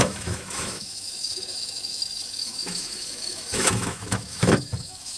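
Plastic food containers knocking and rattling as they are handled in a fridge, in a few short bursts, the loudest about three and a half and four and a half seconds in, over a steady hiss.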